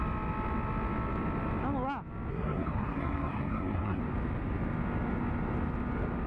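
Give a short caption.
Honda CB600F Hornet's inline-four engine, fitted with an Atalla 4x1 aftermarket exhaust, running at steady cruising revs under heavy wind noise at road speed.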